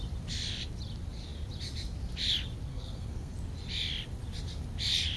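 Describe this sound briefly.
Wild birds chirping.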